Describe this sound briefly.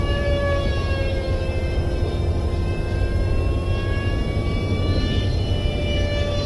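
Whine of a radio-controlled 64mm electric ducted-fan MiG-15 jet in flight, its pitch slowly rising and falling, over a steady low rumble.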